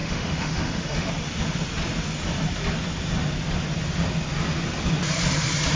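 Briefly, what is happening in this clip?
Wood-fired steam locomotive running with a steady low rumble as it shunts.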